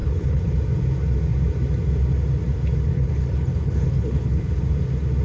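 Steady low rumble inside a parked vehicle's cabin.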